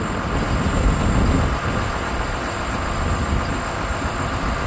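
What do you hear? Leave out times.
Iveco Stralis truck's diesel engine running steadily at idle while the loader crane is worked, with a thin steady high whine throughout.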